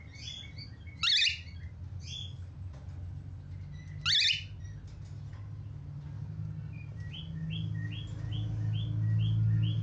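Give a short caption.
Cockatiel chirping in short repeated notes.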